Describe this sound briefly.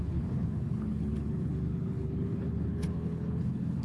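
Steady low rumble of a moving road vehicle's engine and tyres heard from inside the cabin, with a faint steady whine through most of it and a couple of light clicks.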